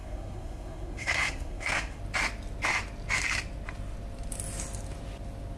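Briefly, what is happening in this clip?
Hand-twisted spice mill grinding seasoning: two runs of short crunching twists, about nine in all.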